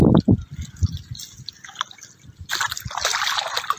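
Shallow muddy water splashing and trickling as people grope for small fish by hand in it: a few low splashes in the first half second, then a steadier trickling hiss from near three seconds on.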